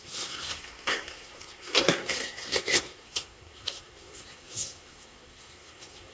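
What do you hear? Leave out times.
Sterile gloves being pulled onto the hands: faint, irregular rustling and snapping of the glove material, with crinkling of the paper glove wrapper.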